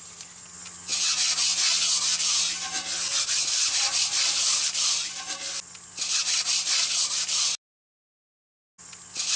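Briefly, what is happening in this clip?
Aluminium pot being scoured by hand.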